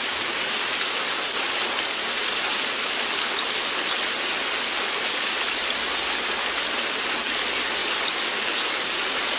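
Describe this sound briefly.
Steady rain falling.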